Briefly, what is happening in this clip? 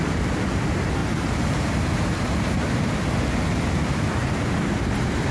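Fast mountain river rushing over boulders in white-water rapids: a steady, deep roar of water with no breaks.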